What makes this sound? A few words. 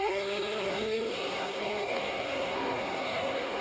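motorcycle engine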